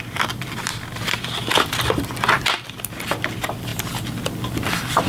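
Irregular light clicks and rustles of stiff cardstock and a thin wire being handled, with one sharper click about two and a half seconds in.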